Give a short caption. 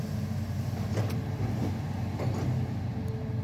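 Hitachi amphibious excavator's diesel engine running steadily under load while the arm and bucket dig, with a steady whine over the engine note and a few short clanks.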